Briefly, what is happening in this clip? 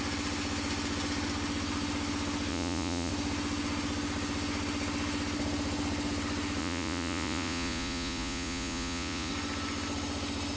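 Band sawmill running steadily, giving a constant, unchanging drone.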